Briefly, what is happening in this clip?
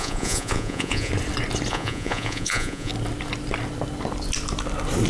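Close-miked biting and chewing of crisp-fried qazmaq, the crust from the bottom of a plov pot: quiet mouth sounds with sharp, irregular crunches. A faint steady hum runs underneath.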